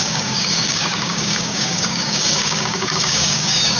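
Outdoor forest ambience: a steady high hiss, short high chirps about once a second, and a sharp click about three seconds in.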